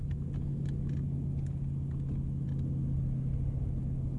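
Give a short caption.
Wind rumbling on the microphone.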